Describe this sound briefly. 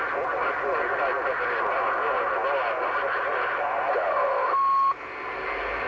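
Distant voices coming through the speaker of a Uniden HR2510 10-meter radio over static, warbling and too garbled to make out.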